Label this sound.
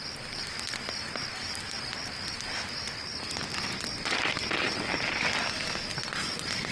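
campfire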